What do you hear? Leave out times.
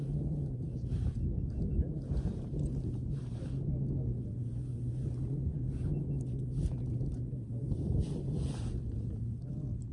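Clothing rustling and gear scraping in irregular short bursts as hands work a tip-up and line at an ice-fishing hole, over a steady low hum.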